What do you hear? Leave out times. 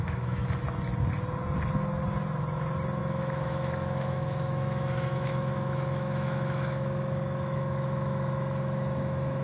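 Tractor engine running steadily while the fertiliser spreader is loaded.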